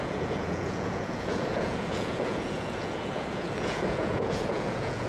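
Freight train of container-laden flatcars rolling across a railway overpass: a steady rumble of wheels on rails with scattered light clicks.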